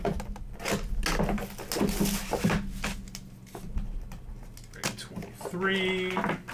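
Cellophane shrink-wrap crinkling and tearing as it is pulled off a trading-card box, then the cardboard box being handled and its lid lifted off: a run of crackles, scrapes and light taps.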